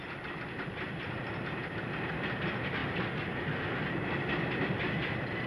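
A train crossing the railway bridge overhead: a continuous rumble and rattling clatter of wheels on the track, growing slowly louder, with a faint high steady whine.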